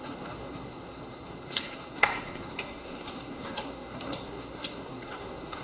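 Metal fork clinking and scraping against a ceramic bowl while picking up pasta: a handful of light clicks, the loudest about two seconds in with a brief ring. Soft chewing between the clicks.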